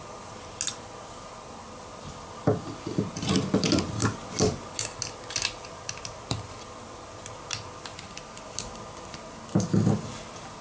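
K'nex plastic rods and connectors clicking and rattling as they are handled and pressed together, with a quick run of clicks about two and a half to four and a half seconds in and a few more near the end.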